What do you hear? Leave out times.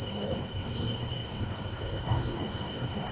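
Night chorus of crickets.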